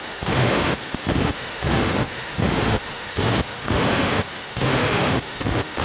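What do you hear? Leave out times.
Grinder wheel grinding down a steel bar end, a welded-on steel strip. The grinding is loud and drops back many times at irregular intervals as the bar is pressed to the wheel and eased off.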